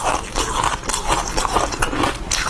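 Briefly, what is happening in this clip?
Close-up crunching and chewing of white chunks coated in green powder, with dense crisp crackles throughout.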